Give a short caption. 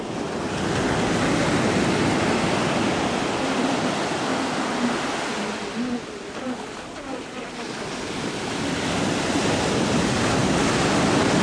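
Ocean surf breaking and washing up the beach, a loud rushing that swells and eases in three long surges.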